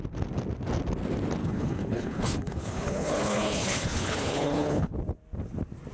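Wind buffeting the microphone, then a Volkswagen Golf hatchback's engine running hard as the car drives a cone course close by, its pitch rising and then easing a little. The sound cuts off suddenly about four and a half seconds in.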